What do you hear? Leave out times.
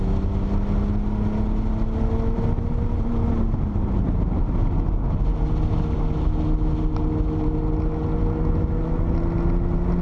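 Porsche 930 Turbo's air-cooled turbocharged flat-six heard from inside the car while lapping a race track.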